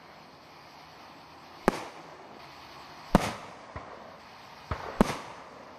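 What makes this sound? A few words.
fireworks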